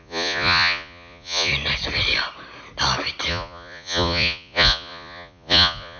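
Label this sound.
voice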